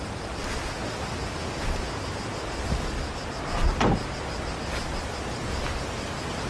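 Steady outdoor hiss with a faint insect buzz. About three and a half seconds in, a single quick whoosh falls from high to low.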